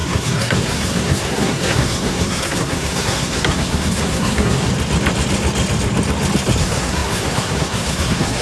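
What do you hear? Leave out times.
A two-wheel walking tractor's single-cylinder diesel engine runs steadily while towing a loaded trailer over a rough dirt track. Sharp knocks and rattles come now and then from the trailer's metal frame.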